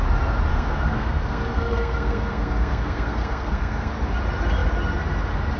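Low rumbling outdoor background noise, easing off slightly, with no clear single event.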